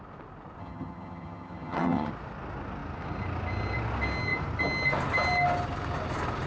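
A single loud thump about one and a half seconds in, then a garbage truck's engine rumbling as it backs up. Its reversing alarm beeps five times, about twice a second.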